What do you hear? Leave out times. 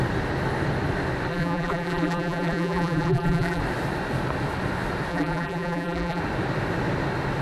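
Steady engine and tyre noise heard inside a 2010 Chevy Cobalt's cabin while driving on a snow-covered highway, with a few light bumps.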